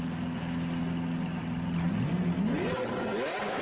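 Lamborghini Aventador's V12 engine idling steadily, then revved hard from about two seconds in, climbing in pitch in quick successive pulls.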